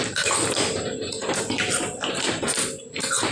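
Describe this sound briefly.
Eating sounds: a metal spoon clinking and scraping in a ceramic bowl of es buah (milky iced fruit dessert), with wet slurping, as irregular short clicks throughout.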